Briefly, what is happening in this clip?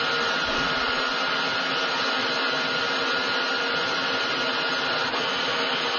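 CNC lathe drilling into a spinning brass bar: a steady machining hiss with a high whine from the spindle and cut.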